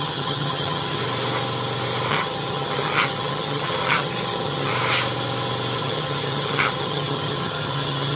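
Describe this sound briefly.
Airbrush compressor running steadily, a motor hum with a high hiss of air, with a few light clicks and taps here and there.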